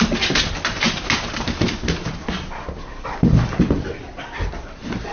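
Freshly bathed, still-wet dog scrambling, rubbing and rolling on towels over a wood floor, with rapid scuffling and a few heavier thumps about halfway through, and the dog panting.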